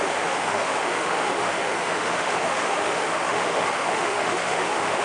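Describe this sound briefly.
Small stream running, a steady even rush of flowing water.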